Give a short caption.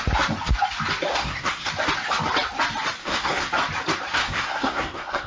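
A dog lapping water from a toilet bowl.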